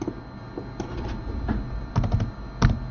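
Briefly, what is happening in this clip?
Irregular keystrokes on a computer keyboard: a dozen or so scattered sharp clicks.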